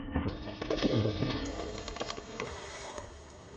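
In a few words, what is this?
arrow hit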